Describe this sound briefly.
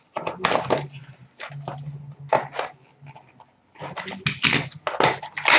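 Plastic shrink-wrap being torn off a 2015-16 Upper Deck SP Game Used hockey card box and the cardboard box opened by hand.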